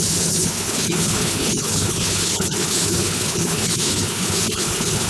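DeVilbiss GTi Pro Lite gravity-feed spray gun with a 1.4 mm tip, trigger held, giving a steady loud hiss of compressed air as it lays clear coat over metal flake.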